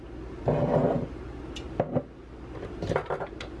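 Kitchen clatter at a rice-cooker pot: a short rush of noise about a second in, then several sharp clinks and knocks against the pot as home-canned veggie stock is added.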